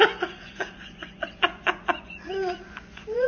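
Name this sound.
laughter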